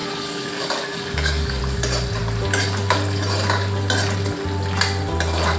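Steel spoon stirring and scraping against a dark iron kadai as chana dal, ginger and green chillies fry in hot oil, with a steady sizzle and irregular metal scrapes. A low hum sits underneath from about a second in.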